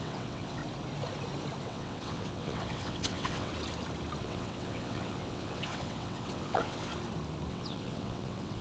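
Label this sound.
pool water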